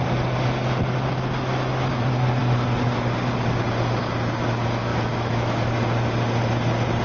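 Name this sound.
vehicle engine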